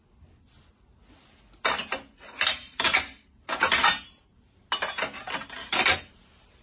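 A stainless steel tray sliding into the front slot of an electric flat-top griddle, metal scraping and clattering on metal in about six short bouts that start about two seconds in and stop about six seconds in.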